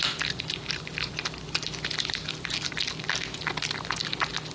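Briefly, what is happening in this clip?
Pembroke Welsh Corgi gnawing on a hard dried beef pizzle (bully) stick: irregular sharp crunches and clicks of teeth on the chew, with a steady low hum underneath.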